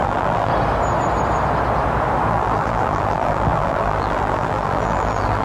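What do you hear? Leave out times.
Steady rushing outdoor background noise with a low rumble, and faint short high chirps scattered through it.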